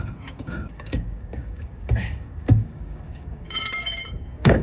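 Heavy steel truck wheel being worked off its hub studs: scattered metal knocks and thuds, a brief ringing metallic clink just before four seconds in, and the loudest thud near the end.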